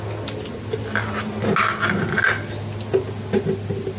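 Light clicks and taps of craft supplies being handled as acrylic paint is got out, with two sharper clicks a little under two seconds in and about two and a half seconds in.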